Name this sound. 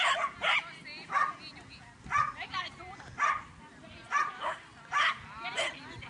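dog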